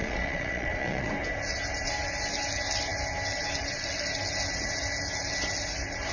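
Water spraying from a garden hose onto concrete: a steady hiss that starts about one and a half seconds in and cuts off shortly before the end.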